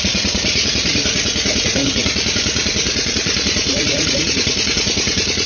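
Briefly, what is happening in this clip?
Old Petter diesel engine running steadily with a fast, even beat.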